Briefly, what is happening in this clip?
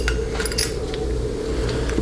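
Irregular light metallic clicks and clinks of a transmission valve body being wiggled and shifted on the transmission case, working its center bolt until it bites into the threads, over a steady low hum.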